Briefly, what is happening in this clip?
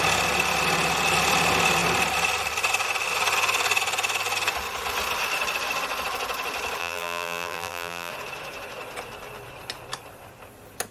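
Mini metal lathe starting up and running steadily with a whine from its motor and gearing.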